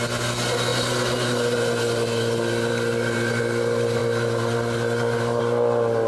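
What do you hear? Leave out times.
Evinrude MFE 55 two-stroke outboard with a jet pump driving an inflatable boat: a low rumble.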